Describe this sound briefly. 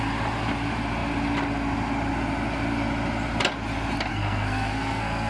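Case 580D backhoe loader's diesel engine running steadily under hydraulic load while its backhoe arm digs, its pitch shifting slightly as the load changes. A few short sharp knocks.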